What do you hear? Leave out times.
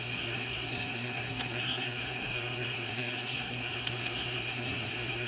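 Steady machine hum and hiss, like a fan or air-conditioning unit running.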